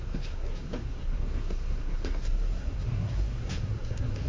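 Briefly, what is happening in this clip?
Low, steady rumble of a moving bus heard from inside, engine and road noise, with scattered rattles and clicks from the body.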